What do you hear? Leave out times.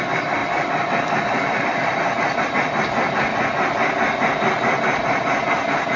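Onboard sound system of an MTH G scale Big Boy model steam locomotive.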